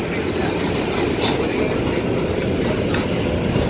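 Empty BOBRYN hopper wagons of a freight train rolling past, a steady low rumble with a couple of faint clicks.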